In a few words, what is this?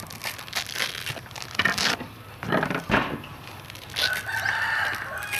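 rooster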